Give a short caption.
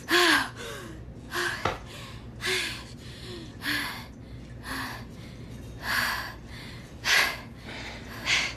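A teenage girl's heavy breathing as laughter dies away.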